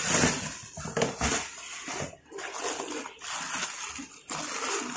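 Plastic bubble wrap crinkling and rustling as it is pulled apart and unwrapped by hand, in uneven bursts with a few short breaks.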